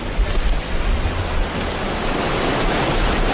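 Steady rushing noise with a low rumble that swells and falls.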